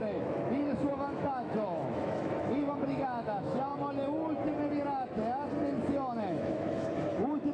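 Formula 2 racing powerboats' outboard engines running at race speed, heard under a commentator's voice.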